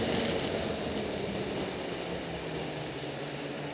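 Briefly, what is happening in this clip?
Snowmobile engine running under way, heard from the rider's seat, its pitch rising and falling again and again as the throttle is opened and eased.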